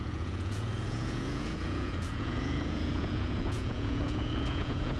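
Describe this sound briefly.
Royal Enfield Interceptor 650's 648 cc air/oil-cooled parallel-twin engine pulling away from a standstill and accelerating, its note rising again and again as it climbs through the gears.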